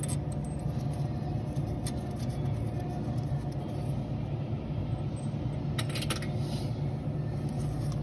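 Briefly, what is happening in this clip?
Steady low mechanical rumble.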